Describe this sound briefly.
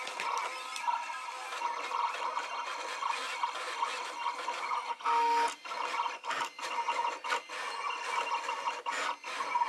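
Siser Romeo vinyl cutter cutting: its motors whir in short, shifting runs as the blade carriage and feed rollers move the mat back and forth, with a few clicks along the way. It is cutting glitter heat-transfer vinyl on the lighter Easy Weed settings, so the blade is not cutting through.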